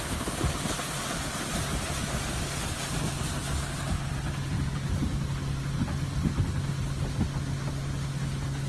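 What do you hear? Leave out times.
A C-Dory 23 Venture's outboard engine runs steadily at cruising speed, heard from inside the cabin as a constant hum under the rush of water along the hull.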